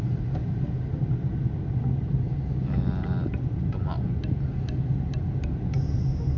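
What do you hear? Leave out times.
Car driving on the road, heard from inside the cabin as a steady low drone of engine and road noise.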